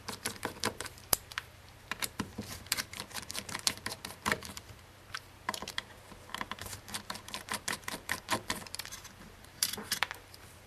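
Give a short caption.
Rapid, irregular small metal clicks of a precision screwdriver working the screws that hold the circuit board on a WD 3.5-inch hard drive, coming in runs with short pauses. The board is being taken off to be replaced.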